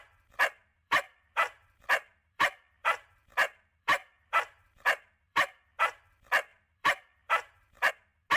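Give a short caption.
Puppy barking.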